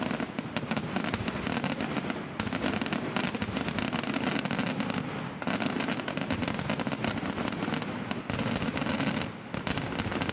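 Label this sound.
fireworks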